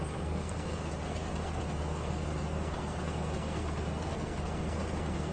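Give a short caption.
Tractor engine running steadily while an old Gehl round baler's pickup tines feed hay into the baler, a steady mechanical drone.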